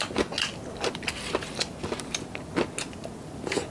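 Crunching of a person chewing a mouthful of crispy deep-fried food: an irregular run of short, crisp crackles, several a second.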